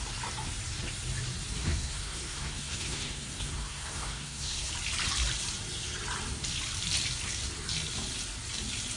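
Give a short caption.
Bathroom sink tap turned on and running in a steady stream into the basin, with uneven splashing as water is cupped up in the hands to rinse a facial scrub off the face.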